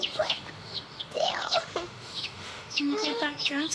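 Baby chicks peeping: a steady run of short, high peeps, each falling in pitch, several a second.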